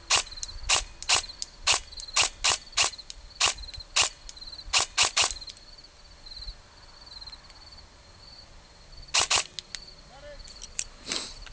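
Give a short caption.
Airsoft guns firing.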